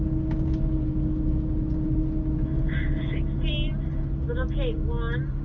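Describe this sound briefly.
Snowcat engine and tracks running steadily, heard from inside the cab as a continuous drone with a steady hum.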